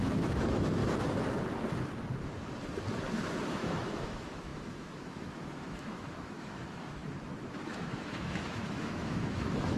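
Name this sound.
sea waves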